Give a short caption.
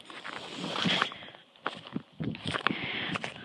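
Footsteps crunching through snow, an uneven run of steps.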